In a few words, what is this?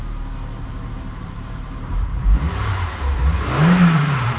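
car engine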